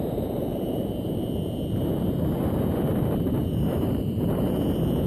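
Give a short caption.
Wind buffeting the action camera's microphone in flight.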